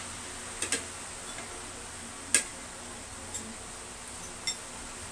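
Metal forks, spoons and chopsticks clinking against ceramic bowls and plates as people eat: about six short sharp clinks, the loudest about two and a half seconds in.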